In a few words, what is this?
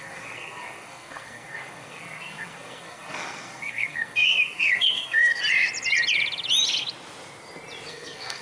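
bird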